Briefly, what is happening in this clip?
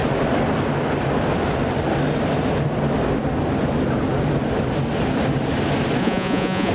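Thunderstorm: steady rain with deep rolling thunder.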